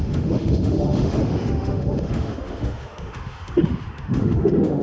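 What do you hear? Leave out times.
Mountain bike descending a dirt singletrack: a steady rumble of tyres rolling over dirt, with many quick clicks and rattles from the bike.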